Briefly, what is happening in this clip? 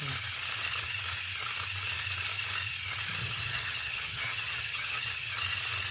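Battery-powered toy train engines running.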